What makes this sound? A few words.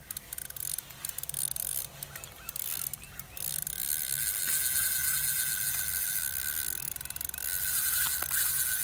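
fishing reel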